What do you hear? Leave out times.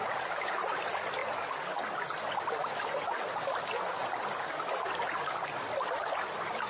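Running water of a small stream, a steady babbling trickle dotted with many tiny splashes.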